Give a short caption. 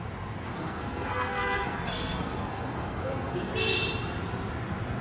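Steady road-traffic noise with two short vehicle horn toots.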